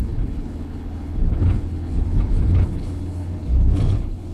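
Road noise heard from inside a moving vehicle on a wet, flooded road: a steady low rumble of engine and tyres, with three louder swells about one and a half, two and a half and four seconds in.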